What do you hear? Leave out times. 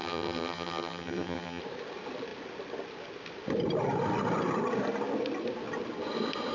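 Scuba diver breathing through a regulator underwater.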